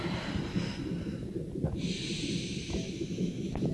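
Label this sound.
breathing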